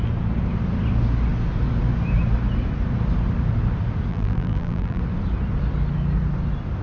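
Outdoor park ambience: a steady low rumble with a few faint, brief bird chirps.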